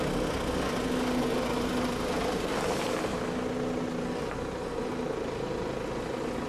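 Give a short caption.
Semi truck's diesel engine running steadily.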